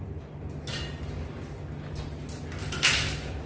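Small clicks and cracks of crabs being handled and eaten, with one louder sharp crack about two and a half seconds in.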